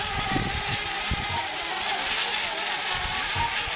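Several electric RC racing boats running together, their motors making a steady high whine that bends slightly in pitch as they corner, with an irregular low rumble of wind on the microphone.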